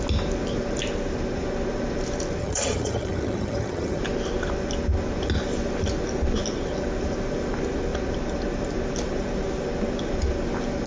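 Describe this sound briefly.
Metal fork clinking and scraping on a plate as spaghetti in meat sauce is twirled, a handful of sharp clinks spread through, between soft chewing and squishing of a young child eating. A steady low hum runs underneath.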